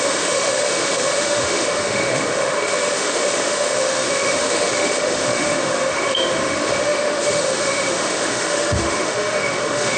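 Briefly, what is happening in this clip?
Carpet extraction wand and its machine's vacuum running steadily as the wand is drawn over the carpet, a constant suction drone with a thin high whistle.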